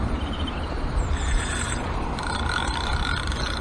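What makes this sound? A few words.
fishing reel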